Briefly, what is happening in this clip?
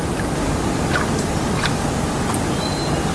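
Small waves on a loch lapping at the shore, a steady low splashing and gurgling with scattered small drips and ticks.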